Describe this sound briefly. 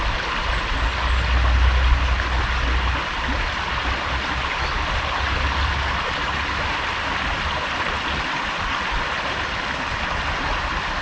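A stream flowing: a steady rush of water.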